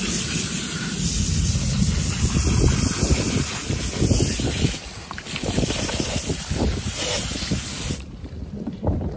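Water hissing from a garden hose spray nozzle as it jets onto a whole flounder on a wooden cutting board, with wind buffeting the microphone. The spray cuts off about eight seconds in.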